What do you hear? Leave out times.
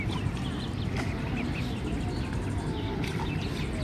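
Mallard ducklings peeping: many short, high, often rising calls, over a steady low background rumble.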